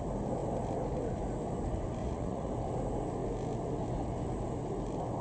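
Eurocopter EC225LP Super Puma helicopter taxiing with its main rotor turning: the steady, low-pitched noise of its turboshaft engines and rotor, with no change in pitch or level.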